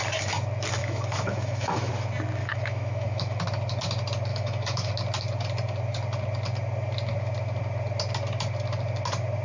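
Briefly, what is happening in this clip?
Trading cards and their packaging handled on a tabletop: scattered sharp clicks and taps.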